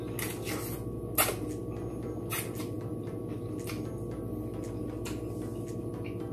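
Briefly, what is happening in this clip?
Close-up eating sounds of sweet-potato glass noodles: slurping and chewing, with short sharp clicks of wooden chopsticks.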